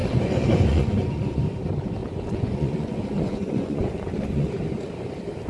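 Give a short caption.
1934 English Electric boat tram running along street track.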